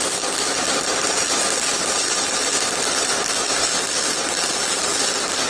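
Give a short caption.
MIG welding arc from a Spoolmate 150 spool gun running .035 aluminum wire on eighth-inch aluminum plate at 21.5 volts and 400 inches a minute.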